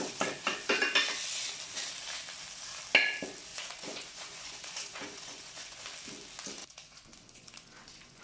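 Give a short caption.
Rice sizzling as it fries in a stainless steel pot, stirred with a stainless steel spatula that scrapes and clicks against the pot, with a few sharp ringing scrapes.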